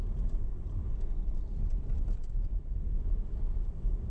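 Low, steady rumble of a vehicle heard from inside its cabin as it rolls along a rough country road: road and tyre noise with the drivetrain underneath, and a few faint ticks.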